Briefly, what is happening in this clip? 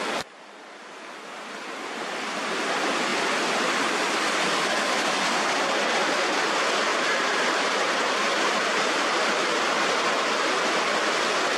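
Mountain river rushing over rocks.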